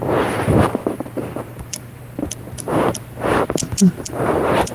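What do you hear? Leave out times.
Light, irregular clicks of fingertip taps typing on a phone's on-screen keyboard.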